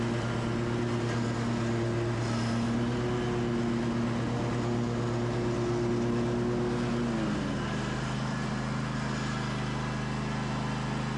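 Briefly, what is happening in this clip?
Lawn mower engine running steadily at full throttle.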